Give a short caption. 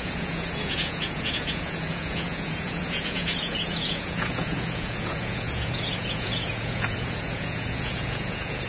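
Insects chirring steadily in a high pitch.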